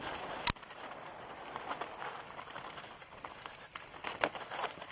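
Mountain bike rolling fast down a rocky, loose trail: tyres crunching over stones, with the chain and frame rattling. A sharp clack under a second in is the loudest sound, with another knock a little after four seconds in.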